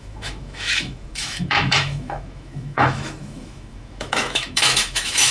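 Ceramic bowls and dishes handled on a tabletop: a few separate knocks and scrapes, the sharpest about two and a half seconds in, then a run of scraping near the end.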